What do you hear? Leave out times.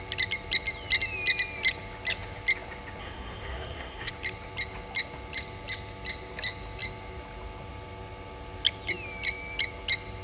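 Blacksmith lapwings giving their metallic 'tink-tink' alarm calls in rapid bouts of sharp clinking notes, again and again with short pauses, mobbing an African harrier hawk. A few short downward-sliding calls are mixed in.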